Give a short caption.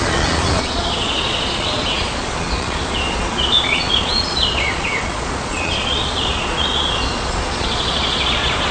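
Small songbirds singing in repeated bursts of high chirps and trills over a steady faint background hush.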